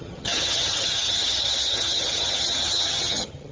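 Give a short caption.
Cordless DeWalt drill-driver with a 13 mm socket spinning the bolt out of the AC condenser line fitting.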